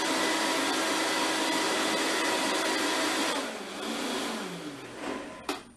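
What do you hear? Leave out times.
High-powered countertop blender running at a steady high speed, churning a thick chickpea cheese mixture.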